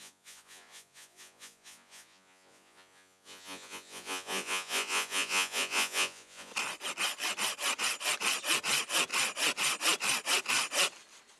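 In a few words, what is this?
hand saw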